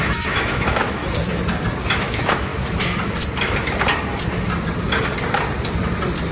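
Transparent-film soap wrapping machine running: a steady mechanical hum with short clicks and brief hisses repeating about once a second.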